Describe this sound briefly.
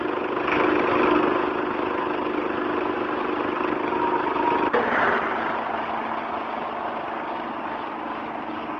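Industrial machinery running steadily in a metal foundry: a constant drone with a steady hum under it, swelling briefly a few times.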